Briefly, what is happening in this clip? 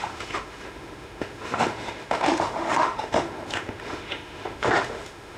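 Close-up chewing of a mouthful of Big Mac.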